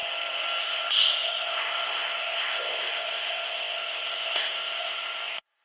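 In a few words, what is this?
rug beating machine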